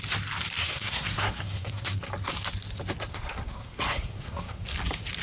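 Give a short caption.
Rope being pulled and wrapped around a log to lash it to a post, heard as faint, irregular rustling, scraping and crackling of rope, gloves and clothing. A steady low hum runs underneath.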